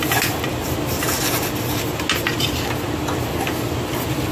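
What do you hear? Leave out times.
Hands feeding a thin wire along a truck's underbody.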